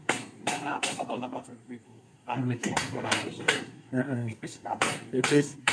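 Men talking, with sharp metallic knocks and clinks among the speech.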